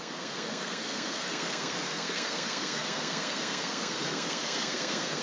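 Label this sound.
river rapids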